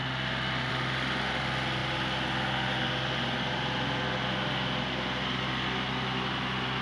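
A steady machine drone, a constant low hum with an even hiss over it and no change in pitch or level.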